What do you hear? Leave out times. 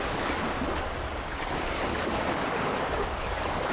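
Small waves washing on a lakeshore: a steady rush of water that swells and ebbs.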